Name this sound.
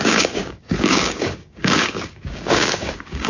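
slime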